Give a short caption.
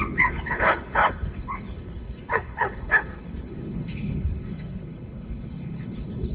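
A dog barking in several quick runs of short, sharp barks.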